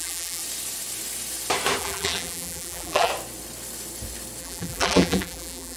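Eggs sizzling and hissing in a shattered Pyrex Flameware glass skillet on an electric stove burner. The hiss fades slowly, broken by a few sharp clinks and knocks about one and a half, two and a half and four and a half seconds in.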